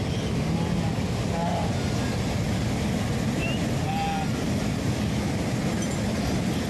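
Fast-flowing mountain stream rushing loudly and steadily, with a few brief faint calls above it.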